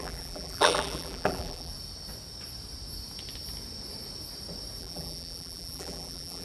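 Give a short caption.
Crickets chirping steadily, a continuous high trill.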